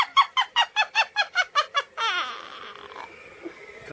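A woman in costume as a witch gives a high-pitched witch's cackle: a rapid run of about a dozen short notes, each falling in pitch, about five a second. It trails off into a fainter cackle from about two seconds in.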